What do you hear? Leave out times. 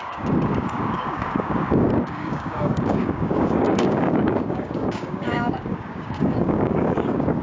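A Welsh cob's hooves clip-clopping on gravel as he is led up to a horsebox.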